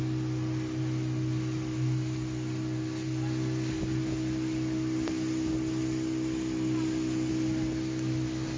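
Motorboat engine running steadily under way, a constant low drone that holds the same pitch throughout.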